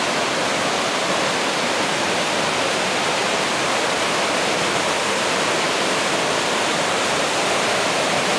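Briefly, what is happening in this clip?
Steady rushing of a creek tumbling over rock cascades and of Cherokee Falls pouring into its pool.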